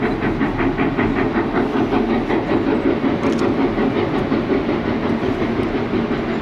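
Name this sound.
steam locomotive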